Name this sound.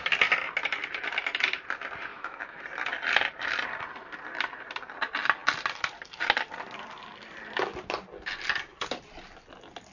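marble run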